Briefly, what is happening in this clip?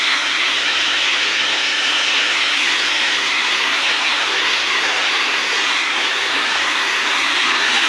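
Heavy downpour over a flooded street, with rushing floodwater: a steady rush of water that holds without a break.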